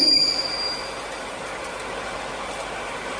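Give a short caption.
Beaver 8S stationary pipe bevel machine running.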